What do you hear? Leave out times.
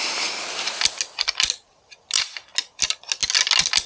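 A pair of deer antlers rattled and ground together by hand.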